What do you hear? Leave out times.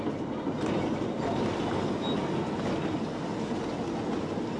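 Manx Electric Railway electric tramcar running along the track, heard from inside its front cab.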